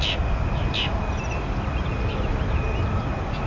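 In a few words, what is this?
jet engine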